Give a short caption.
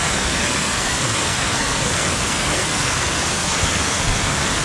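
Steinsdalsfossen, a 50-metre waterfall, heard close by as a steady, even rush of falling water.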